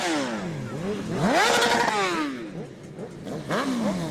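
Several sport motorcycles revving as they ride past in a line, their engine pitch climbing and falling over and over. One big rev rises and falls away about two seconds in, and the revving eases off briefly before quick blips start again near the end.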